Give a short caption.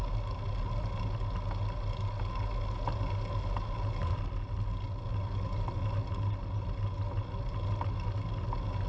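Steady low rumble of wind buffeting and road noise on a GoPro mounted on a road bike riding uphill.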